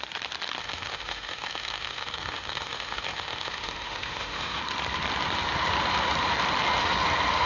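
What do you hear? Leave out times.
500 series Shinkansen train running.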